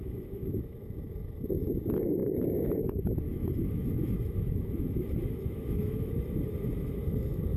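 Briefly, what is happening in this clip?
A car driving with wind rumbling on the microphone of a camera mounted outside on the car, over the engine and tyre noise.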